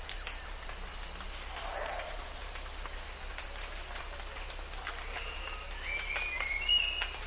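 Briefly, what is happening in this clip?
Rainforest morning ambience.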